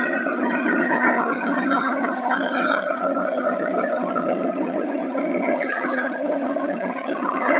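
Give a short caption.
Freight cars of a manifest train rolling past: a steady rumble and clatter of steel wheels on the rails.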